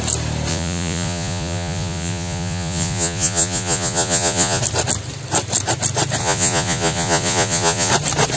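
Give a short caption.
Hand pruning saw with a curved, coarse-toothed blade cutting through the root of a serut tree in the soil, in quick, even back-and-forth strokes.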